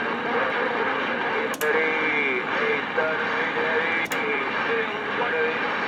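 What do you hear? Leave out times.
CB radio on channel 19 receiving a weak transmission: a faint, broken voice buried in static, too garbled to follow, with a few sharp clicks. The signal is fading in and out and the call is lost.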